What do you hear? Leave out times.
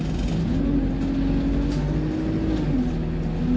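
Diesel engine of a single-deck bus heard from inside the passenger cabin, revving up as the bus accelerates and dropping in pitch at each gear change of the automatic gearbox, several times over. The revs are held high, as in kickdown and power-mode driving.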